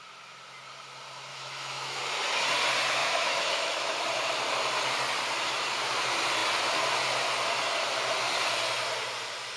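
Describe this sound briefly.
Alstom Coradia LINT (class 648) diesel multiple unit running past.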